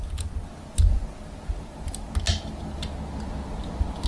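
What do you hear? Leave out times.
Lock pick and tension wrench working the pins of a clear acrylic practice padlock: a scatter of light metallic clicks and scrapes.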